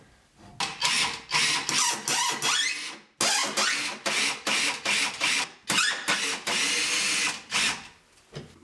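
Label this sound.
cordless drill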